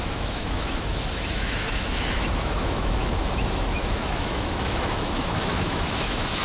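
Wind rumbling on the microphone over a steady outdoor hiss, with a few faint high chirps. Near the end comes a brief scuffing swish as the bull elephants' feet scrape the gravel road while they shove.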